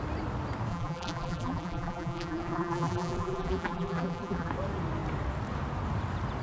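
Steady low rumble of outdoor background noise at a tennis court, with a few faint, sharp clicks scattered through it.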